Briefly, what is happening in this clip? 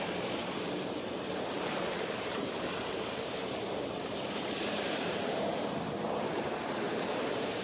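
Sea waves washing and wind on the microphone, a steady rushing noise, with a faint low hum running underneath.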